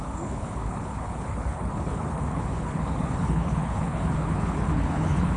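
Steady low rumble of outdoor background noise, with no clear bird calls above it.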